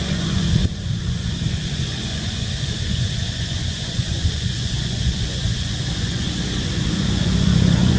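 Steady outdoor background: an even high hiss over a low rumble that swells near the end. A short pitched toot comes just before the end.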